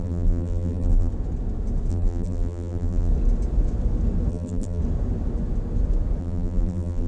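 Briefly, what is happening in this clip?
Nissan X-Trail's 2.5-litre QR25DE four-cylinder engine heard from inside the cabin, revving up under hard acceleration from low speed.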